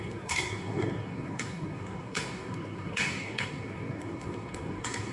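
A spoon stirring thick curd in a glass bowl, clicking against the glass now and then: about seven sharp clicks at irregular intervals.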